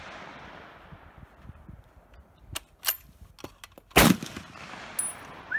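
M1 Garand .30-06 semi-automatic rifle firing a single loud shot a little over three and a half seconds in, its report echoing off the surrounding forest. The echo of the previous shot is still dying away at the start. A few faint sharp cracks come shortly before the shot, and a brief high metallic ring about a second after it.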